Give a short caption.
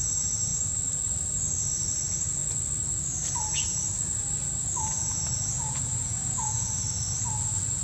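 Insects chirring.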